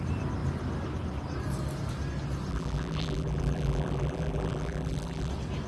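Outdoor background noise: a steady low rumble, with a few faint short high chirps over it.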